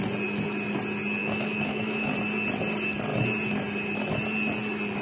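Electric hand mixer running steadily, its beaters whipping cupcake batter in a glass bowl until it turns creamy, with a constant motor hum and whine and scattered light clicks.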